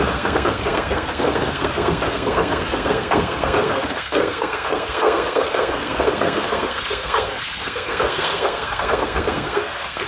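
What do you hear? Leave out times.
Rain falling steadily: an even hiss with a dense patter of many small drops.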